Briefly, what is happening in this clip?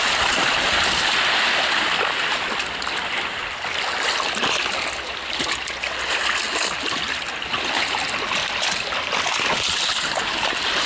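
Greyhound wading through shallow seawater, its legs splashing irregularly step after step over a steady wash of water.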